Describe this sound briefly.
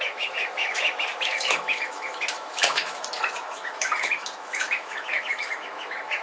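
A brood of Khaki Campbell ducklings peeping nonstop, many rapid high calls overlapping, with scattered sharp clicks.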